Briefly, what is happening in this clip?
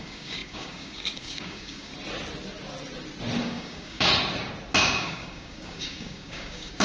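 Heavy blows struck on metal in a wheel-hub workshop, each with a short metallic ring.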